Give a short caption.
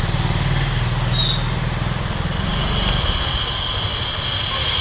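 A grinding machine running steadily: a low rumble that pulses quickly.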